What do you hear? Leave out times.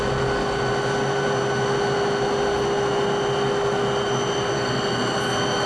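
SMTW H163 plain cylindrical grinder running: a steady machine hum from its motors and cooling fan, with a constant whine over it.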